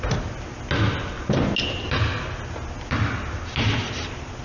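Metal motorcycle fork parts and hand tools knocking and clinking against each other and the workbench: about seven separate knocks, one with a brief metallic ring near the middle.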